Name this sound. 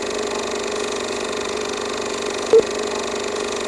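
film projector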